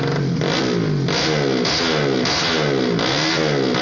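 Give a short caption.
Tuned four-stroke underbone road-race motorcycle engine (Yamaha Jupiter Z, bored to 130 cc) revving.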